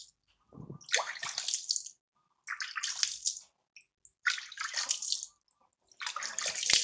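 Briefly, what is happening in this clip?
Water splashing and pouring as a baby monkey is hand-washed over a plastic basin, water running off it into the basin and onto a tiled floor, in many short irregular bursts with brief gaps between.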